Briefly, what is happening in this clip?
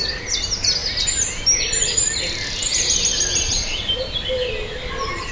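Recorded dawn chorus: many birds chirping and trilling together, faint, over a low steady hiss.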